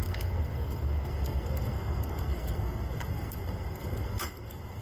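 Low rumble of clothing rubbing against the microphone, with a few light metallic clicks from hand tools and one sharp metal click about four seconds in.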